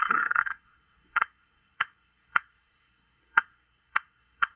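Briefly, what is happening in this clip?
Turkey yelping and clucking: fast runs of yelps with short breaks.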